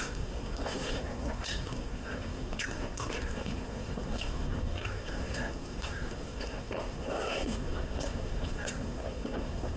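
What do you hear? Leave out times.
Close-up mouth sounds of someone eating curried meat by hand: biting and wet chewing, with many sharp clicks and smacks.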